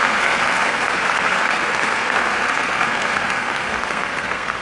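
An audience applauding, the clapping thinning out and fading near the end.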